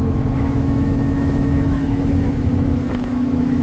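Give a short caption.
A vehicle engine running at a steady speed, a constant low hum whose pitch shifts slightly a couple of times.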